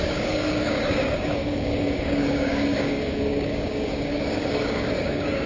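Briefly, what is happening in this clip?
Electric 1/8-scale RC buggies racing, heard from trackside: thin motor whines that slide up and down in pitch over a steady outdoor hiss.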